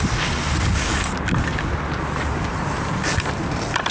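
Steady outdoor rumble and hiss of wind on the microphone, broken by two sharp knocks of the camera being handled, about one and a half seconds in and near the end.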